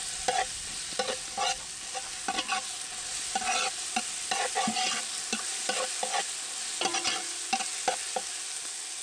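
Dried red chillies sizzling in hot oil in a metal pot, with a steady hiss, while a metal ladle stirs them, scraping and clinking against the pot many times.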